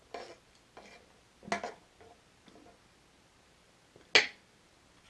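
Metal spoon stirring pasta shells and water in a frying pan: a few soft scrapes and clinks against the pan, then one sharper clack, the loudest, about four seconds in.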